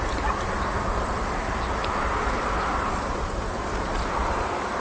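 Steady, faint outdoor background noise with a low buzzing hum and a few faint ticks.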